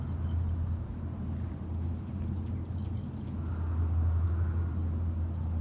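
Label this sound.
bird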